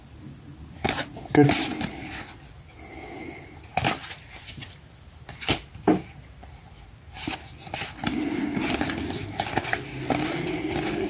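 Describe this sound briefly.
Magic.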